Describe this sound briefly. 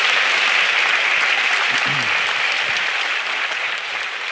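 A large audience applauding.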